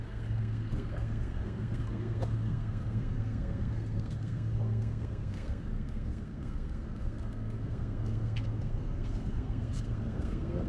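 City street ambience: a steady low drone of road traffic, with occasional faint clicks of footsteps on the pavement.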